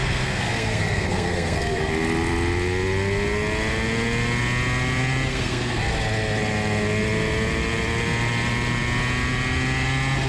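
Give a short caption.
Comer C50 two-stroke 50cc kart engine running hard on track.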